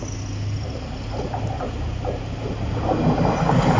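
Two coupled Class 185 diesel multiple units approaching and running over the level crossing, the diesel rumble and rail noise building sharply from about three seconds in as the train reaches the crossing.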